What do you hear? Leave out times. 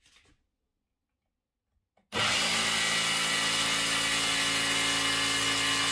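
Ryobi cordless jigsaw cutting through a white board.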